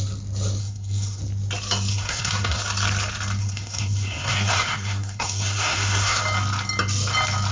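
Popped popcorn stirred in an aluminium pressure cooker with a wooden spatula, then poured into a glass bowl: a dense rattle of light kernels tumbling and ticking against the glass from about two seconds in. A steady low hum sits underneath.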